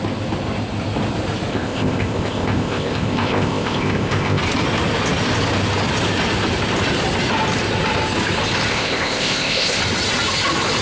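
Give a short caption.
Industrial saddle-tank steam locomotives, W. G. Bagnall 0-4-0ST 'Jubilee' among them, hauling a goods brake van past at low speed, the wheels clattering over the rail joints in a steady rumble.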